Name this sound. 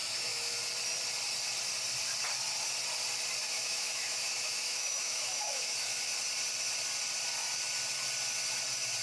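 hiss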